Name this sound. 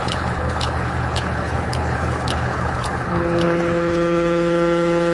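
ship horn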